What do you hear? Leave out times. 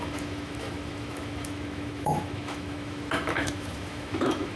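A cork is pulled from a wine bottle with a corkscrew.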